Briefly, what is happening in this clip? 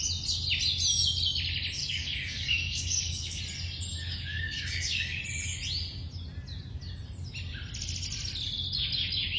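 Early-morning chorus of several songbirds singing over one another, with overlapping chirps and repeated fast trills. A steady low hum sits underneath.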